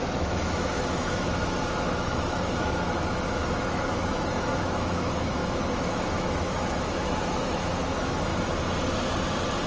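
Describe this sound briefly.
Cessna Grand Caravan's single Pratt & Whitney PT6A turboprop engine and propeller running steadily, heard inside the cockpit as a loud, even drone with a steady hum.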